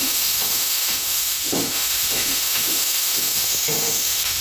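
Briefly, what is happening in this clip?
Chopped red onion sizzling in hot oil in a nonstick frying pan, stirred with a plastic slotted spatula that scrapes across the pan.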